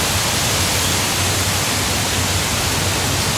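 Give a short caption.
Steady, even rushing noise with no distinct events.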